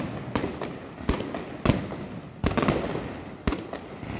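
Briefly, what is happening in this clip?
Aerial firework shells bursting in a string of sharp bangs.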